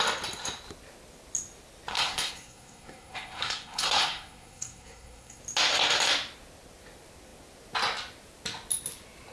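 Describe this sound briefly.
Metal screws and small fittings clinking as they are picked out of a plastic bag and set down one by one on a wooden floor, in scattered irregular clicks.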